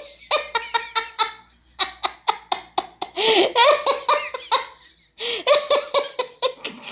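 A person laughing in repeated bursts, with a short pause before the laughter starts again.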